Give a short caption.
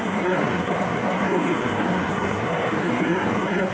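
A ship's marine diesel engine running at a steady speed, its flywheel and shaft turning, heard as a loud, unchanging machinery drone inside the engine room.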